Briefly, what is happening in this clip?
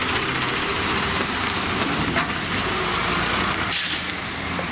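Peterbilt 520 rear-loader garbage truck running.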